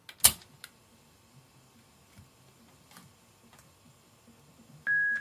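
Mechanical clicks of the Onkyo TA-2060 cassette deck's front-panel keys being pressed, one sharp click about half a second in, then a few faint ticks. Near the end there is a brief high steady beep.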